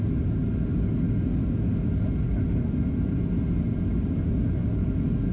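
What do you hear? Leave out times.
Jet airliner cabin noise heard from a window seat: the steady rumble of the engines and the airflow over the fuselage, with a faint steady hum on top, as the plane descends toward landing.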